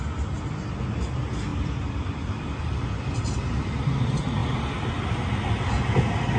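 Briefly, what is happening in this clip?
CAF Urbos 3 light rail tram approaching and pulling into a stop.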